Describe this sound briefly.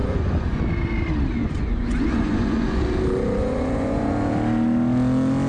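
Porsche 917/10's flat-12 racing engine heard from the cockpit at full throttle, its note climbing and dropping back again and again as it is shifted up through the gears.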